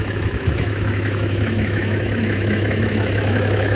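A vehicle engine idling: a steady low hum.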